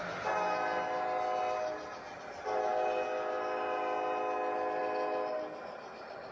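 Sound system of a large-scale model diesel locomotive blowing its horn: a short blast, then a longer one of about three seconds, each a steady multi-note chord.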